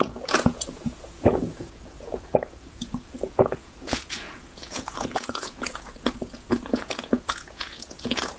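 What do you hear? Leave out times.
Close-miked eating of cream cake topped with shine muscat grapes: crisp bites into the grapes, soft chewing and wet mouth clicks.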